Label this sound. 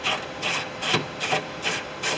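ratchet wrench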